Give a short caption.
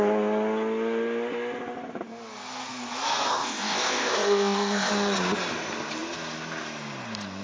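Peugeot 106 slalom car's engine revving up and backing off over and over as it is driven hard through tight cone chicanes.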